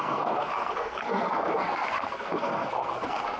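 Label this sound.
water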